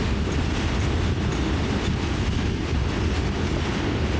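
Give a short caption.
Freight train cars, hoppers and intermodal container cars, rolling past at close range: steady noise of steel wheels running on the rails.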